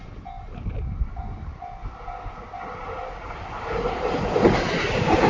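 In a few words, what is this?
train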